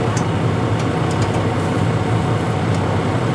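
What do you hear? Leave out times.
Tractor diesel engine (Fendt 942 Vario) running steadily close by, with a few light clicks.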